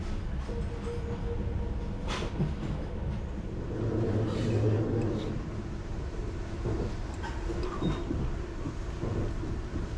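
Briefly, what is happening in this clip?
Saphir Odoriko electric train running.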